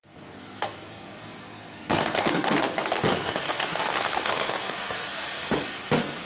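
Aerial fireworks exploding: a sharp bang a little under a second in, a loud bang about two seconds in followed by about a second of rapid crackling, then two more bangs near the end.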